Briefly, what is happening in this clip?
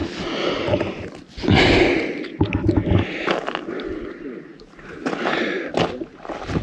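Stones skimmed one after another across a calm tarn: short sharp knocks and brief splashes each time a stone strikes the water, with quiet gaps between throws.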